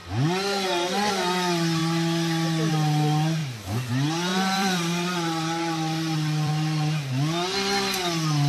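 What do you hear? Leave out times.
Petrol chainsaw cutting into the base of a teak trunk at high revs. Its engine note dips and climbs back several times as the throttle is eased and reopened.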